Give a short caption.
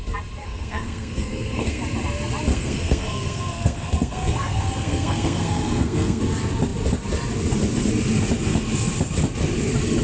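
JR Sagami Line E131-series electric train pulling out of a station.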